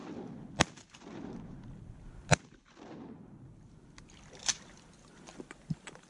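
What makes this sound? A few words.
shotgun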